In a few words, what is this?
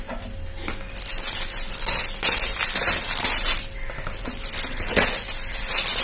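gift wrap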